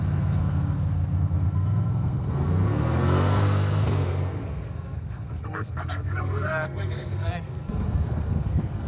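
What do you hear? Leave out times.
Loud vehicle engines in several cut-together clips, the later ones accelerating hard down a dirt drag strip, with the engine pitch climbing as each pulls away.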